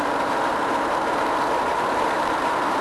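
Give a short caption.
Car cruising at steady highway speed, heard from inside the cabin: a steady engine drone over tyre and road noise.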